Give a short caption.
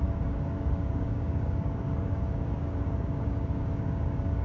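Inside a Class 166 diesel multiple unit under way: the underfloor diesel engine and transmission give a steady hum of several tones over a continuous low rumble from the running gear.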